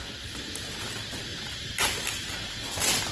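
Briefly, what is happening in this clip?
Dry banana-leaf wrappers of rice cakes crinkling and rustling as they are pulled apart by hand, with a few short sharp crackles.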